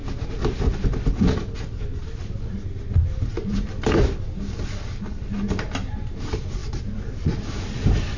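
Cardboard shipping box being handled and tipped over, with a few sharp knocks and softer scraping of cardboard between them.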